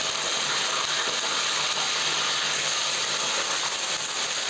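Steady, even hiss of chicken cooking in a pot on the stove, unbroken and level throughout.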